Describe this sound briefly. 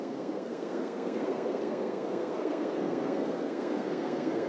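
Ocean surf breaking and washing up a sandy beach, a steady rushing wash.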